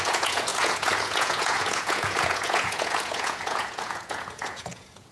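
Audience applauding, a dense patter of many hands clapping that thins out and dies away near the end.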